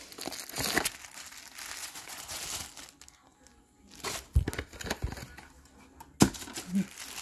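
Clear plastic wrapping around a plush microfiber makeup-removing cloth crinkling as it is handled, with two sharp bumps in the second half.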